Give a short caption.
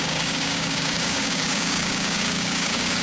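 Modified pulling tractor's engine running flat out under load as it drags the weight sled down the track.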